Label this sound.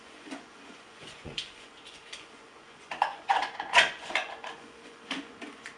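toothbrush holder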